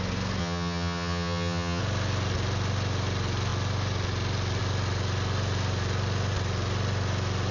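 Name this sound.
lawn mower engine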